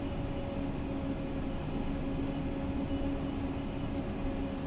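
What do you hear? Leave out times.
Steady engine and road rumble of a moving vehicle, heard from inside its cab.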